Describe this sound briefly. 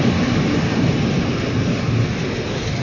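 A long train of PKP Cargo open freight wagons (Eaos coal gondolas) rolling past at close range. The steel wheels on the rails give a steady rumble that swells and fades slightly as the wagons go by, with a few brief sharper clicks.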